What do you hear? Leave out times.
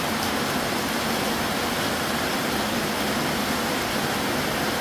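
Heavy rain pouring down steadily, a dense, even hiss of downpour.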